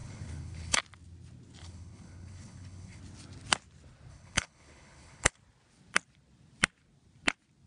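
Crusty iron find knocked hard against a beach stone to break off its encrustation: one sharp knock about half a second in, then a run of seven evenly spaced knocks from about three and a half seconds in.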